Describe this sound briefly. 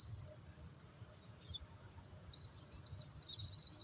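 Crickets trilling in one steady, unbroken high-pitched note.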